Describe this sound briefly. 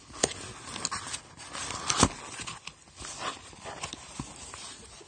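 Cardboard shipping box being torn open by hand: irregular tearing, scraping and crackling of the flaps.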